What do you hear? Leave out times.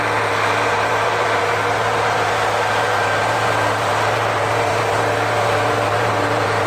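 Ford 9700 tractor's six-cylinder diesel engine running steadily under load while pulling a five-bottom plow.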